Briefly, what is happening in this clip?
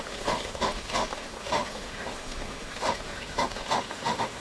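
European hedgehog huffing during courtship.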